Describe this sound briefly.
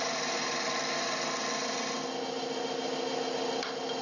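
Wood lathe running with a steady hum while a small hand-held tool scrapes into a spinning cherry workpiece, a hissing cut in repeated short passes.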